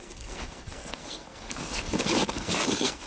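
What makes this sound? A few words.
snow shovel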